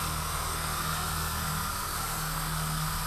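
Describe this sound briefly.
Milling machine spindle running as an end mill cuts a keyway into a steel shaft, under the steady hiss of a mist coolant sprayer.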